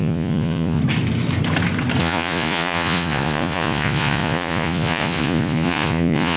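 Crushed hollow-block rubble and grit being scraped and pulled by hand out of a concrete wall tomb: a run of crackling scrapes and rattles from about one and a half seconds in, over a steady low hum.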